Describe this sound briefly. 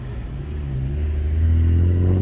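Freight train container wagons rumbling past a level crossing while the crossing's warning bell rings steadily.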